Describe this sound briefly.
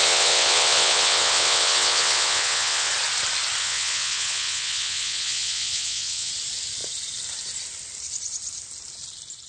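Soda foam fizzing on sand: a steady hiss of bubbles bursting.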